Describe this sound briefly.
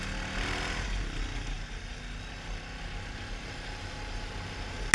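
Honda 450 ATV's single-cylinder four-stroke engine running while being ridden, its note rising and falling with the throttle.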